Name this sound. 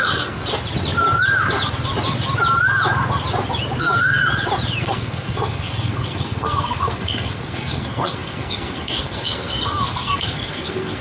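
chicken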